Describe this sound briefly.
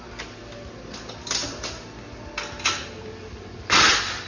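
Cordless power driver running in short bursts, six or so, as it backs out the bolts holding the fuel pump mounting bracket on a Ducar 212 engine.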